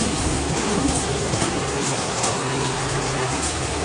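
Steady light rain falling, with faint scattered drips and a low steady hum underneath.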